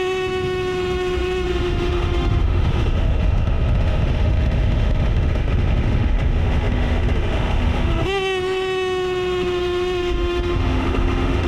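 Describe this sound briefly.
Engine of a 250 cc production racing motorcycle running hard at high revs under a helmet-cam microphone, loud, with wind rush.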